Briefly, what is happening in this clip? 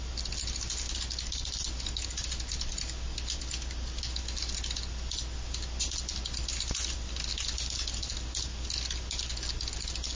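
Computer keyboard typing: quick, irregular key clicks with short pauses, faint under a steady low hum.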